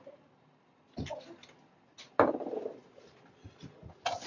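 A few knocks of a wok and utensils on a gas hob, then, near the end, a sudden sizzling crackle as food goes into the hot oil in the wok.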